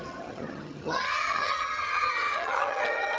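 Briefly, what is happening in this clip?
Children's voices and chatter in a large hall.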